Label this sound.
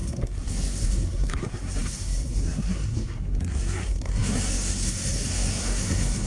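wind noise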